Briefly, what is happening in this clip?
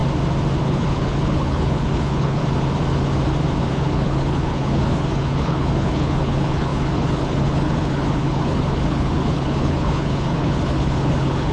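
Light helicopter in level flight heard from inside the cabin: a loud, steady drone of engine and rotors with a constant low hum that does not change.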